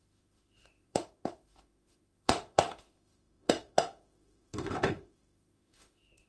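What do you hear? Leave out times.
Hard plastic toys handled by hand: a series of sharp clacks and knocks as they are picked up and set down.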